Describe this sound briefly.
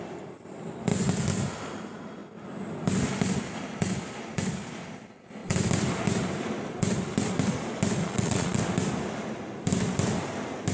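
Fireworks barrage.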